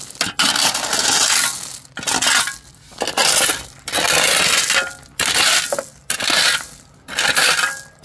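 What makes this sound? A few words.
scraping tool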